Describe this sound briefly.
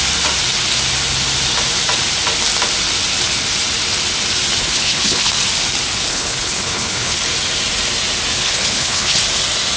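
Slices of pork belly frying on a hot grill pan with a steady sizzle.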